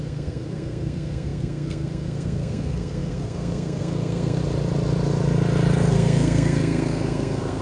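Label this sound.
road traffic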